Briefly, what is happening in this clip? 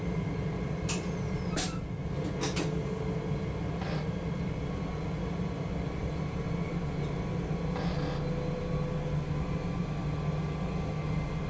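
Electric NS train heard from inside the driver's cab while it runs along the line: a steady rumble with a held motor hum.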